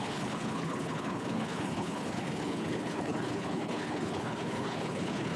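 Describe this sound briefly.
Engines of several small garden tractors running steadily as a line of them drives slowly past, one after another, several engine notes sounding at once.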